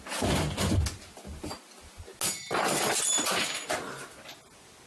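A door is flung open with heavy thumps. About two and a half seconds in comes a sharp crash, followed by a second or so of clattering with brief ringing tones.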